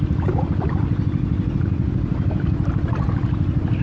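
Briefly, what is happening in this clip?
A small engine running steadily with a fast, even pulse. Scattered short faint chirps and ticks sound above it.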